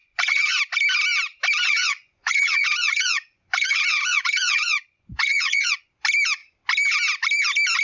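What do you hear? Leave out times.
Yellow-faced parrot calling.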